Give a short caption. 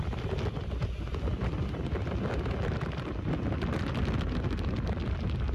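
Wind buffeting the microphone in a loud, steady rumble while riding a moving chairlift, with small crackles running through it.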